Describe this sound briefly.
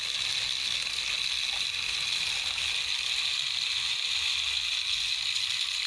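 Small DC motor of a homemade miniature walking tractor running steadily, driving the toy wheels through a rubber-band belt and gears, with a high, even whir.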